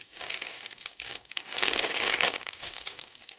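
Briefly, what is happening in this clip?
Clear slime packed with large iridescent flakes being kneaded and squeezed by hand, giving a dense crinkling crackle.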